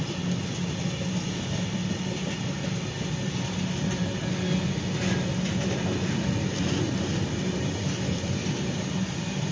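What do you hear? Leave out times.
A long freight train of high-sided open wagons rolling past at close range: a steady, unbroken rumble of steel wheels on the rails.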